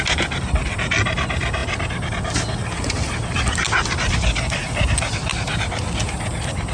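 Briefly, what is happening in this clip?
A beagle-type dog panting.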